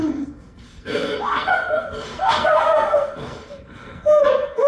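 Girls laughing and giggling, with bits of talk.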